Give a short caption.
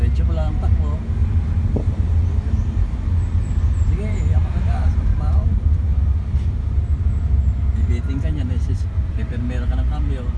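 Steady low rumble of a car's engine and tyres on the road, heard from inside the cabin while driving, with faint voices now and then.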